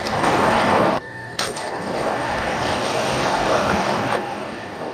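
Electromagnetic catapult (EMALS) firing a dead-load test sled down its track: a loud rushing noise that starts suddenly, drops out briefly a little over a second in, comes back and fades away near the end. A faint steady high whine runs underneath.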